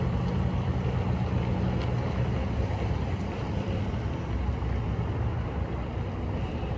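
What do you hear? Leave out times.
Diesel engine of a Freightliner Cascadia semi truck running at low speed as the tractor-trailer is slowly maneuvered and backed, a steady drone.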